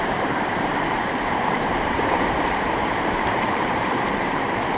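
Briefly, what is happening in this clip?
Fast mountain river water rushing steadily through a log jam and over shallow rapids, an even rushing hiss.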